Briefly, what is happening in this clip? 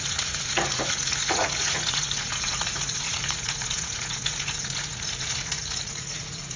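Masala-coated whole fish shallow-frying in hot oil in a pan: a steady sizzle, with a few sharp clicks of a metal spatula against the pan.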